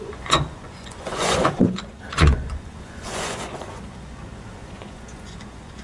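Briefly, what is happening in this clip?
Metal hand tools clinking against the sway bar's axle bracket hardware.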